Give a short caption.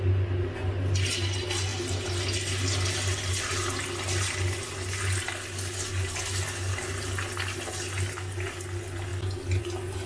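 Flour-coated chicken pieces sizzling as they fry in hot oil in a wok.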